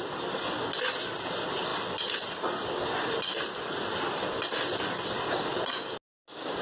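Metal spoon scraping and clinking in a stainless steel pan as dry sugar is spooned in and spread over its base before caramelising, in strokes about a second apart over a steady hiss. The sound cuts out briefly about five and a half seconds in.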